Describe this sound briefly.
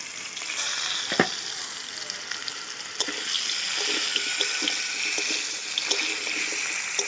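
Potato cubes frying in hot mustard oil in a metal kadai.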